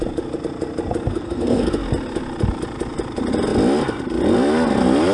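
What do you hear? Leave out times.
Dirt bike engine running at low speed through a rocky creek bed, with several short bursts of throttle where the engine pitch rises and falls.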